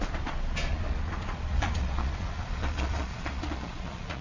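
Light drizzle: scattered raindrops ticking irregularly on metal, over a low steady rumble.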